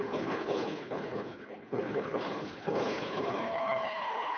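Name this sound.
wrestling ring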